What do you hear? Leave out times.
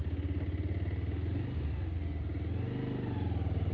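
Motorcycle engine running, heard from the rider's seat, with a fast, even pulsing beat.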